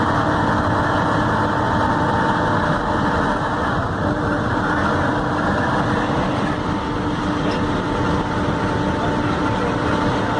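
Intercity bus cruising at highway speed, heard from inside the driver's cab: a steady drone of engine and road noise with a faint whine running through it.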